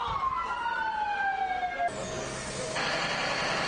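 Emergency vehicle siren wailing, its pitch sliding steadily down for about two seconds, then breaking off at a cut into a loud, steady rushing noise of the street scene.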